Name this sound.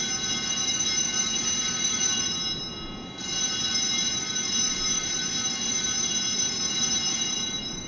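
altar bell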